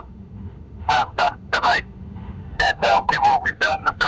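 A man speaking over a telephone line, the voice thin and narrow, in two stretches with a pause between.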